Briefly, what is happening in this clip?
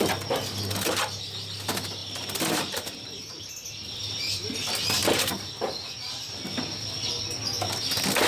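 Caged birds fluttering and beating their wings against the cage bars in short, loud bursts, several times over, with a steady high-pitched tone in the background.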